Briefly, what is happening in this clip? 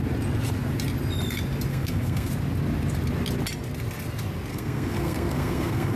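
Steady low rumble of road traffic.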